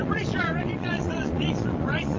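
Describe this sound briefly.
Fast ferry underway: steady engine and hull rumble with wind on the microphone, and indistinct voices of people on deck.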